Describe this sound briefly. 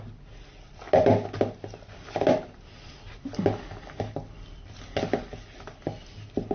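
Hands kneading an oily pestiño dough in a plastic bowl.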